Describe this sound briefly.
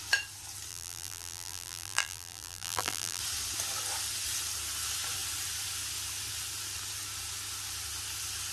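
Sliced onions and diced carrots sizzling loudly as they are tipped into hot oil in a wok-shaped pan, with a few sharp clinks of a metal spoon against the pan.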